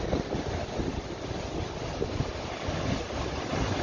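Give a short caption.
Ocean surf breaking and washing up a sandy beach.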